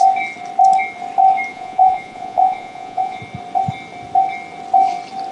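Japanese railway level-crossing warning bell ringing, an even ding repeated a little under twice a second: the signal that the crossing is closed for a train.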